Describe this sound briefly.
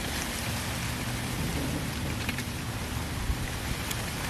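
Several cats chewing raw fish off a steel plate: small wet clicks and smacks scattered over a steady hiss.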